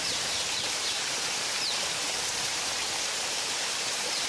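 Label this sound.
waterfall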